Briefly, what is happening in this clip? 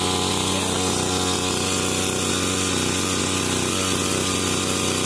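Agrimate AM-P768 power sprayer's small engine running steadily on a test run.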